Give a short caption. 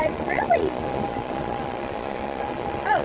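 A golf cart driving along, its motor and wheels running under a steady rush of wind and road noise.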